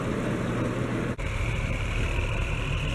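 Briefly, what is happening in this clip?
Several large Schlüter tractors' diesel engines running, mostly at idle, a deep steady rumble.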